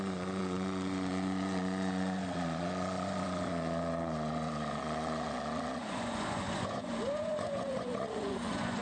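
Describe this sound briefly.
Diesel engine of a pulling-modified Cub Cadet garden tractor running hard under load as it tows a weight-transfer sled, its note steady with a slight waver.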